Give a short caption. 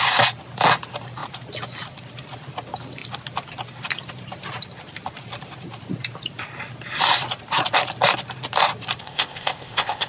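Close-miked eating of malatang noodles: steady wet chewing with small mouth clicks, and four louder slurps spread through.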